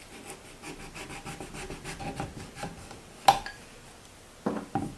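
Small kitchen knife scraping and shaving the tough skin off a horseradish root on a wooden cutting board: a run of quick rasping strokes, then a sharp tap a little past halfway and a couple of softer knocks near the end.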